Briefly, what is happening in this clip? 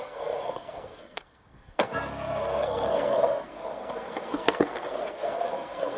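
Skateboard wheels rolling on concrete with a steady hum.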